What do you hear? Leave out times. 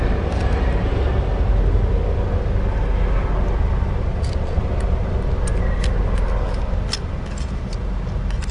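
Scattered light metallic clicks and taps of a hand tool working at a Honda EX5's automatic centrifugal clutch, over a steady low engine-like rumble from a vehicle.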